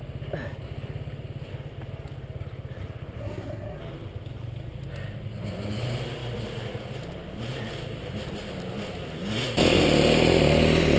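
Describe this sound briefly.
Honda CRM two-stroke enduro motorcycle engine ticking over quietly.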